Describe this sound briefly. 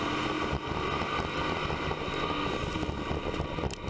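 Dirt-track race car's engine at racing speed, heard from inside the cockpit. It runs loud and continuous, its note rising and falling as the driver gets on and off the throttle through the turns, over a steady rush of tyre and wind noise.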